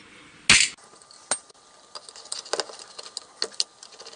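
Metal parts of a transponder being handled on a workbench: one loud knock a little under a second in, then a lighter click and a run of small clinks and rattles.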